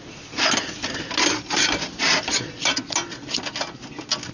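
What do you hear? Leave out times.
A red hurricane oil lantern being handled and lit: scattered light metal clicks and clanks as its parts are worked.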